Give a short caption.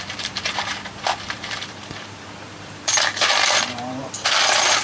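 Loose metal nuts and bolts rattling and clinking in a metal biscuit tin as a hand rummages through them. It comes in several bursts.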